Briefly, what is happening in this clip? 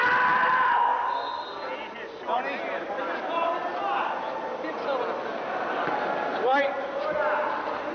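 Wheelchair rugby play on a hardwood gym floor: the ball bouncing, wheelchair tyres squeaking briefly as players turn and push, and a couple of sharp knocks, under players' and spectators' voices.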